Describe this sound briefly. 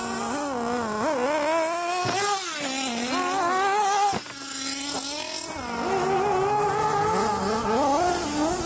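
Small engine of a radio-controlled model car revving up and down as it drives.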